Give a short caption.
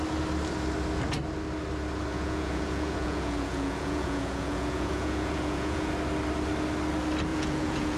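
Caterpillar hydraulic excavator working: its diesel engine drones steadily under a constant hydraulic whine as it digs and dumps soil, with a couple of sharp knocks.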